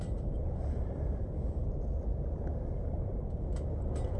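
Sticks of firewood clicking against a small folding metal Bushbox wood stove as they are fed into it: one sharp click near the start and two near the end. Underneath is a loud, steady, low rushing noise.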